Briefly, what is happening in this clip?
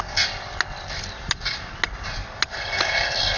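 A bent rebar hook tapping and prying at an oyster shell held in the hand: about a dozen sharp taps at uneven intervals.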